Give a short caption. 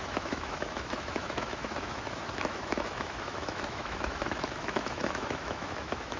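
Steady rain pattering, with scattered sharper ticks.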